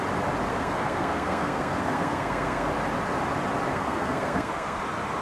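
Woollen spinning frames running: a steady, dense mechanical whirr from many spindles turning at once.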